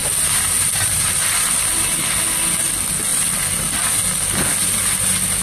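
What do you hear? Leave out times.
Boiled chicken intestines stir-frying in a stainless-steel wok: a steady sizzle, with a spatula stirring and tossing them and now and then scraping the pan.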